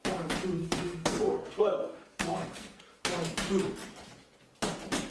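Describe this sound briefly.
Gloved punches landing on a heavy punching bag in short combinations of one to four strikes, each a sharp thud, with a man's voice counting along between the groups.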